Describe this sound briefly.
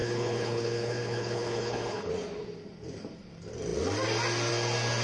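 Steady motor hum, a low drone with higher overtones.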